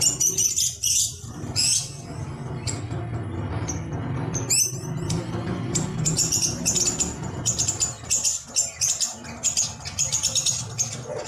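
Bird chirping in quick bursts of high twitters, coming in clusters, over a steady low hum.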